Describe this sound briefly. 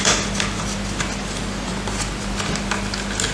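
Light irregular clicks and taps of a small Phillips screwdriver and the drone's plastic parts being handled during disassembly.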